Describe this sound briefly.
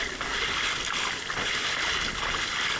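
Kayak paddle strokes in choppy sea water.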